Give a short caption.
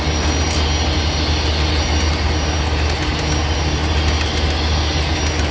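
Model freight train of coal hopper cars rolling along the layout track: a steady running rumble with a constant low hum throughout.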